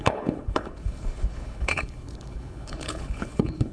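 Axe striking wood on a chopping stump, with the board knocking and clattering: several sharp wooden knocks, the loudest about one and a half seconds in and two quick ones near the end.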